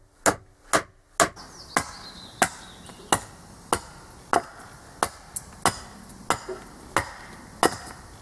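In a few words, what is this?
hammer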